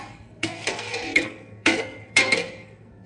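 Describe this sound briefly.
Fried eggplant cubes being scraped out of a perforated metal colander into a pot of tomato sauce.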